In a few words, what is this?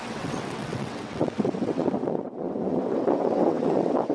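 wind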